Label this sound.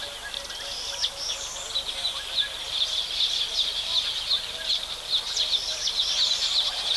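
birds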